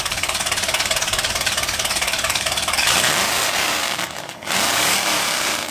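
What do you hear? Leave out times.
Ford F-150 V8 with long-tube headers and true dual straight pipes and no catalytic converters, starting up.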